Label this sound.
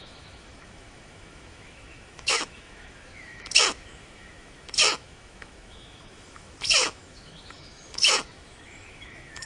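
black stork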